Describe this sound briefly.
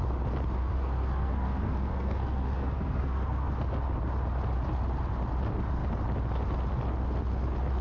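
Westfield sports car driving at a steady speed, its engine and exhaust a steady low drone largely buried under heavy wind noise on the microphone.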